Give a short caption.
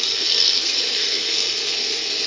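Homemade magnetic-rotary tattoo machine running: a brushless motor drives the needle bar through a magnetic coupling, making a steady mechanical buzz.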